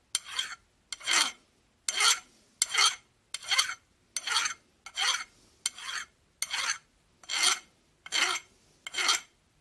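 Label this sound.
file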